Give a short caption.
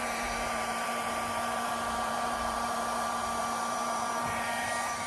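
Handheld blow dryer running steadily with a motor whine, its air blown across wet pour paint to push the bloom out into petals.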